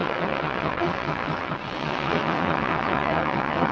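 Motor coach's diesel engine running steadily, with a background babble of boys' voices.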